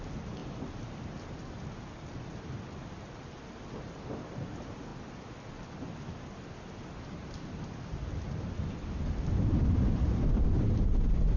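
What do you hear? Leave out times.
Heavy rain falling steadily through a thunderstorm, with thunder rumbling.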